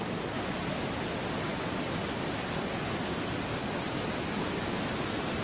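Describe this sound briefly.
Waterfall.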